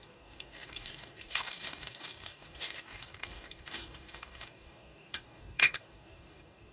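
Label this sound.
packaging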